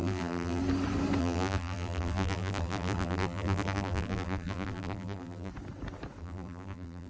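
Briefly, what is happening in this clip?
Motorcycle engine running on the move, its pitch climbing as it accelerates and dropping as the throttle eases, several times over, with wind buffeting the microphone.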